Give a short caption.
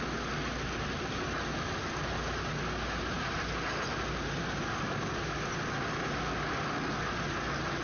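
Wulai tourist trolley cars running along their narrow-gauge track, the steady noise of small wheels on the rails heard from aboard a moving car.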